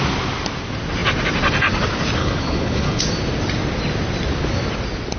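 A dog panting close by, with a few sharp clicks: a quick cluster about one and a half seconds in, the loudest of them, and single ones later.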